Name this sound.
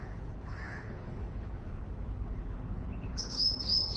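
crow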